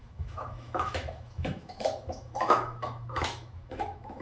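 Cocker spaniel moving around with a plastic stacking cup in its mouth and setting it on a stack of cups: a string of short, soft snuffs and light taps, about two a second.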